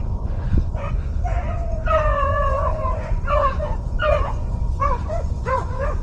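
Rabbit-hunting hounds baying on a rabbit's trail: long drawn-out bawls, then a run of short, quick yelps. A thump about half a second in, over a steady low rumble.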